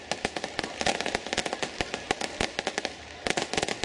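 Fireworks display going off: a dense, rapid run of sharp cracks and pops, many a second, with a brief lull about three seconds in.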